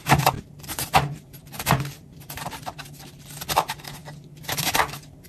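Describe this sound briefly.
Kitchen prep sounds: a string of sharp chops and clicks on a cutting board.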